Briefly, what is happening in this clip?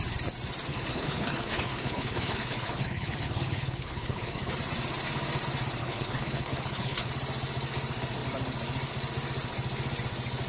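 Honda TMX motorcycle's single-cylinder four-stroke engine running steadily while being ridden along a road.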